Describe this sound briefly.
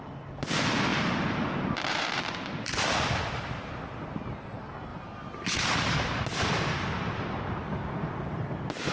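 Aerial fireworks going off in a display: about eleven loud booms at irregular intervals, some close together in pairs, each trailing off in a long fading echo.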